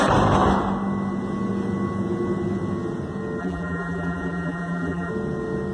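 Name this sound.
hum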